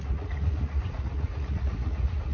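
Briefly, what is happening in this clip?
Low, steady rumble of a small sailboat's inboard engine as the boat motors through the harbour under engine with its sails furled.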